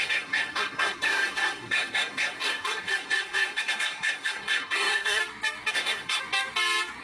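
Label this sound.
truck horn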